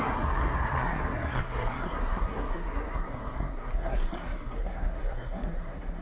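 Steady rumble of wind buffeting the microphone and wheels rolling over concrete, picked up by a camera worn low on a moving rider's leg. It eases a little toward the end.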